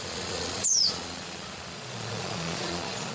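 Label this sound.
white-eye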